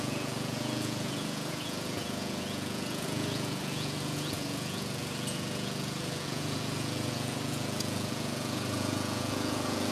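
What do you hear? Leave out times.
Walk-behind gas rotary lawn mower's small single-cylinder engine running steadily while mowing dry, sparse grass and dirt.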